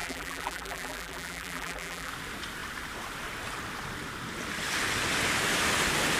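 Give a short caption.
Ocean waves breaking and washing up a beach. The surf swells and fades in about six surges over the half-minute.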